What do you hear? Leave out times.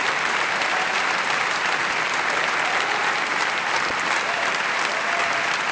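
Audience applauding steadily, a dense, even clapping from a large hall crowd.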